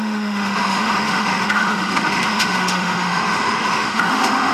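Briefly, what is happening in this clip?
BMW E36 M3 rally car's straight-six engine, heard from inside the cabin, revving hard at full throttle with the note climbing and falling again and again through gear changes and braking, with scattered clicks and knocks from the car.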